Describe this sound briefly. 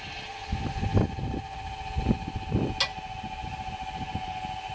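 A few dull knocks.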